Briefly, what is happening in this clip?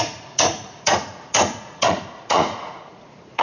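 Hammer driving a nail into wood.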